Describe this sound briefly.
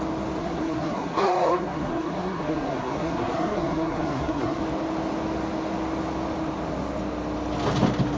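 Caterpillar E120B hydraulic excavator's diesel engine running steadily as it digs and swings.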